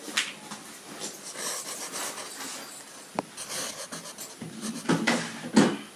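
Pencil scratching on paper in short, uneven sketching strokes, with a few sharper taps in between.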